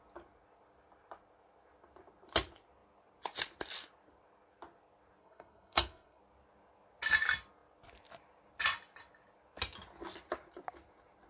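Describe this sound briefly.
Spring-loaded desoldering pump (solder sucker) being cocked and fired on a circuit board, giving a series of sharp snaps and clicks at irregular intervals, with a few short rushes of noise. It is clearing solder from the pads before a new electrolytic capacitor goes in.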